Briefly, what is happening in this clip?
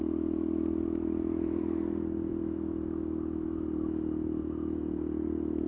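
Motorcycle engine running at steady road speed, heard from the rider's seat.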